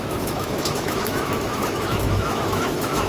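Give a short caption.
Steady heavy rain falling.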